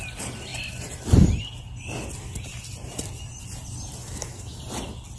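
Sheep grazing at close range: faint, scattered tearing and cropping of grass, with one short low thump about one and a half seconds in.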